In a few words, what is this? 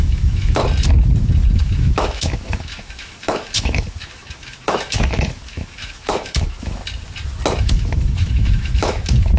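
cricket bat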